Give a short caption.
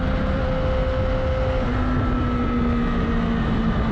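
Yamaha YZF-R6 inline-four engine running at cruising speed.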